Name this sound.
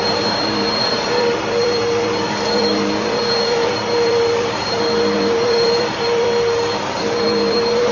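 vacuum cleaner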